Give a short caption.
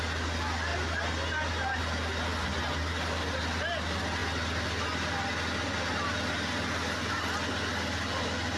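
Fire truck engine running steadily to drive its water pump, a constant deep drone, under the chatter of a crowd of onlookers.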